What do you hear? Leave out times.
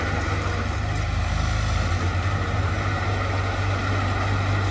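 A heavy diesel engine of earthmoving machinery running steadily, a deep drone with no break.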